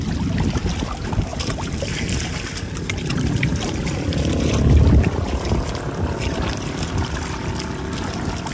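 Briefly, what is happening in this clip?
Water lapping and trickling against a steady low rumble.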